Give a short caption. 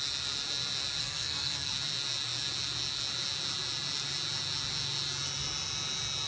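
Permanent-makeup tattoo pen buzzing steadily with a high-pitched whine while tattooing eyebrows.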